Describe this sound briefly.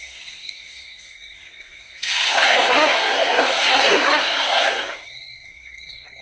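Crickets chirping steadily at night.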